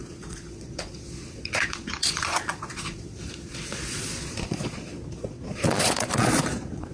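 Thin plastic water bottle being handled, crinkling and knocking in two short bursts, about one and a half seconds in and a louder one about five and a half seconds in.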